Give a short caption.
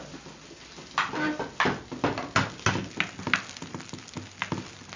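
Kimchi fried rice being stir-fried in a nonstick frying pan with a wooden spatula: irregular scrapes and taps of the spatula against the pan over a light sizzle.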